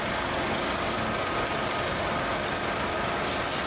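Steady, loud mechanical drone with a faint hum in it, running without change, with a few faint clicks in the second half.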